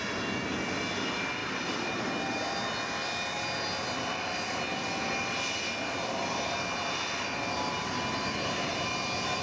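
Antonov An-124-100 Ruslan's D-18T turbofan engines running during engine start: a loud, steady jet roar with several whining tones that slowly rise in pitch as the engines spool up.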